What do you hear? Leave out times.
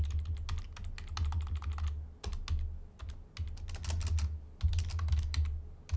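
Computer keyboard typing: rapid keystrokes in bursts with short pauses, as lines of code are deleted and a new line is typed.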